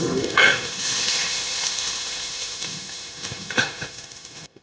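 Hot desi ghee tadka with cumin seeds and dried red chillies poured onto cooked mash daal: a sharp sizzle about half a second in that slowly fades, with one light knock near the end, then cuts off suddenly.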